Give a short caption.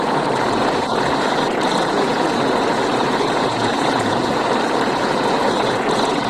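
Steady, even background noise like a hiss, with no breaks or changes in level.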